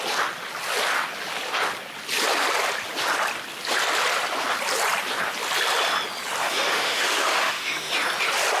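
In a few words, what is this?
waves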